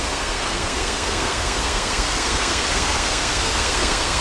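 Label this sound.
waterfall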